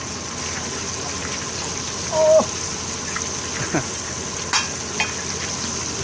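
Dumplings deep-frying in a large wok of hot oil, with a steady bubbling sizzle. A brief, loud tonal sound comes about two seconds in, the loudest thing heard, followed by a couple of sharp clicks near the end.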